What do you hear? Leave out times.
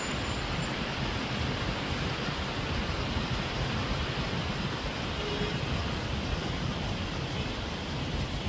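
Steady rush of rain and swollen, fast-flowing floodwater in an urban stream.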